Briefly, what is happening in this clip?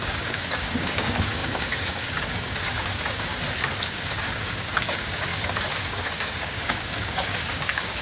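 Heavy rain falling steadily, a dense hiss of countless drops hitting the ground, roof and cars.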